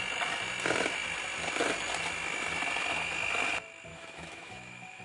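Cosmos CM1279 electric hand mixer running, its motor giving a steady high-pitched whine as the beaters whip ice-cream mix in a bowl. The sound drops sharply in loudness almost four seconds in, while the whine carries on more faintly.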